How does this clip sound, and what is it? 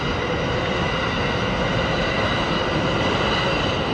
Sound effects > Vehicles
Train Sound 2025/12/01
Train sound, recorded 2025/12/01 on an iPhone 12 Mini I didn't catch the approach. One of these days I might try to go out there and wait with my mic ready to get a full recording, it's such a cool haunting urban sound
honk, horn, train, railroad